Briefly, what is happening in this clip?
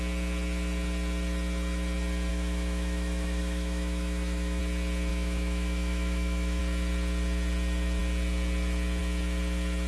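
Steady electrical mains hum with a stack of buzzing overtones, carried on the audio feed with nothing else over it.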